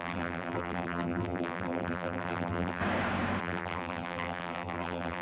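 BAC Strikemaster's single Rolls-Royce Viper turbojet heard in flight as a steady rushing jet noise, swelling slightly about one and a half seconds in.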